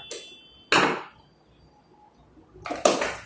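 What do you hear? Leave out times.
Irregular sharp clicks and taps of a small screwdriver and the plastic battery cover of a smart lever lock being handled and opened.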